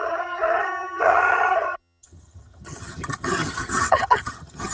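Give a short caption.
A husky howling: three long howls, the first falling in pitch.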